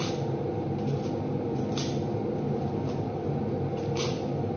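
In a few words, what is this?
onion peeling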